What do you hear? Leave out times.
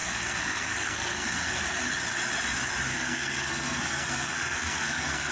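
Tractor engines working under load as two tractors hitched in tandem haul a heavily loaded sugarcane trailer.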